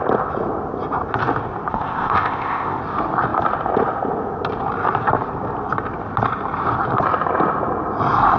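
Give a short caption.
Hockey sticks and pucks clacking on the ice, with sharp reports echoing around an ice rink over a steady hum of rink noise.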